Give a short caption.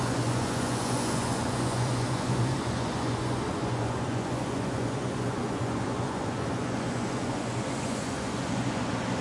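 Industrial exhaust fan running steadily: a constant rush of air over a low hum.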